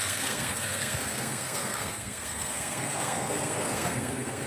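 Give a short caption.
Model steam tram locomotive and its wagons running along the track, a steady rolling rumble of small wheels on the rails with a thin high whine over it.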